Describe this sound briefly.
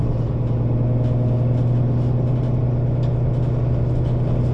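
Mercedes-Benz O 530 Citaro Facelift city bus engine heard from inside the passenger saloon while driving.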